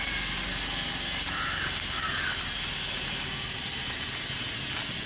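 Thin plastic cover around a coconut coir-pith rooting bed crinkling and rustling as hands press and work it around a tree branch, with small scattered crackles.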